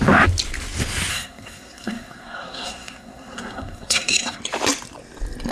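Metal fork clinking and scraping against a ceramic bowl while noodles are eaten from it, with a few short sharp clinks in the second half. A louder dull thump comes about half a second in.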